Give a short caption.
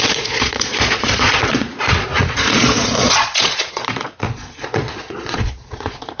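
Cardboard shipping box being torn open by hand, a strip of cardboard ripped away, with tearing and crinkling of the cardboard.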